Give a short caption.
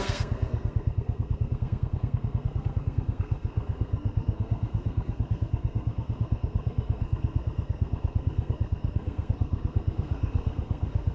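Motorcycle engine running steadily at low speed with a fast, even throb while riding.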